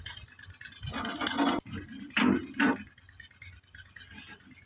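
Sheet-metal parts of a stone flour mill being handled: a rough metal scrape, then two short, louder scrapes or knocks close together about halfway through.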